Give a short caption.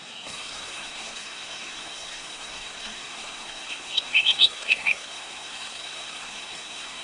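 Water running steadily from an outdoor standpipe tap into a basin.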